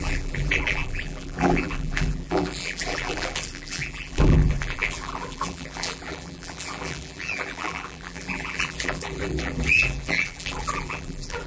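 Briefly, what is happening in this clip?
Baladi hens clucking now and then as they crowd and peck at their food, among scattered small knocks and rustles.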